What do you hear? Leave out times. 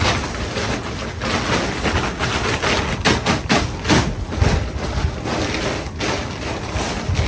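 Awning room tent fabric rustling and swishing as it is folded and stuffed into its black storage bag.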